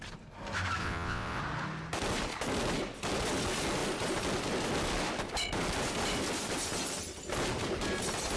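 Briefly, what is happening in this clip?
Film sound of a car engine revving with tyre screech.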